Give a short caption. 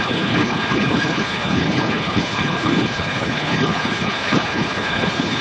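Jet engine of an F-8 Crusader running steadily on the catapult: a constant high whine over a rushing noise, with no change in power.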